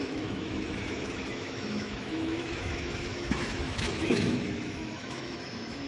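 Automatic wire fan-guard looping and welding machine running with a steady mechanical din and faint steady tones. A few sharp metal clanks come a little past halfway as the wire guard is handled on the machine's rotary table.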